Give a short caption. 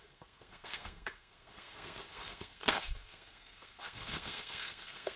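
A cloth rubbing and rustling at glass canning jars.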